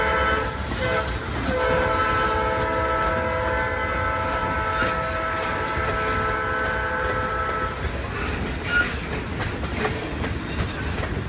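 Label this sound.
freight train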